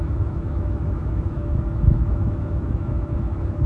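Steady low background rumble with a faint steady hum, and a soft low thump about halfway through.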